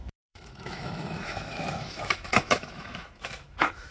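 Skateboard wheels rolling on concrete, then several sharp clacks of the board striking the ground.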